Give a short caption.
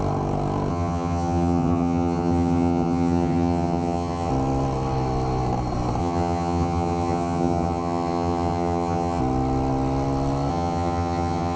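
Yamaha Grizzly 125 quad bike's single-cylinder engine running under way, its pitch wavering with the throttle.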